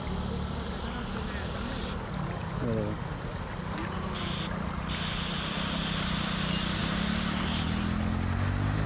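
TVS Apache 160 motorcycle engine running steadily as the bike rides through a shallow flooded river, with rushing water; it grows slowly louder toward the end as the bike comes closer.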